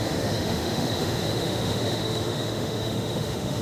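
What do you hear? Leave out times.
YDM-4 metre-gauge diesel locomotive running past with its coaches.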